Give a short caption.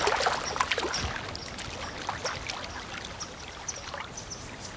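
Nature ambience of frogs calling in a rapid pulsing chorus over a steady high trill, with a few short bird chirps.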